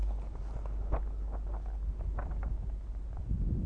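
Handling noise: a scatter of light clicks and knocks, as the notebook is lowered and the camera view shifts, over a steady low hum.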